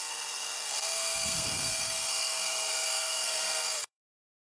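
Cordless drill spinning a small pilot bit into a metal amplifier chassis: a steady motor whine that steps up in pitch about a second in, then cuts off suddenly near the end.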